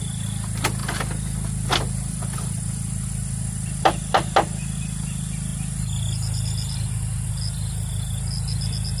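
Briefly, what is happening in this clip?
Insects chirping in short repeated trains over a steady low rumble.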